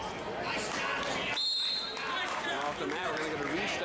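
Spectators and coaches shouting across a gym during a youth wrestling match, the voices echoing in the hall. A short, high, steady whistle blast comes about one and a half seconds in.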